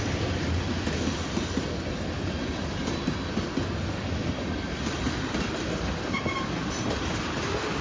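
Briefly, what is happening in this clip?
Norfolk Southern freight cars rolling past close by: a steady rumble of steel wheels on the rails.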